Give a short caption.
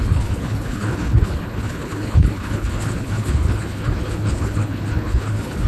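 Crayon scratching back and forth on paper as a drawing is coloured in, with a few soft low knocks now and then.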